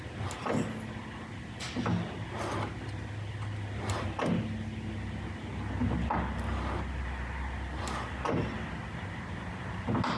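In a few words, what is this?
clutch linkage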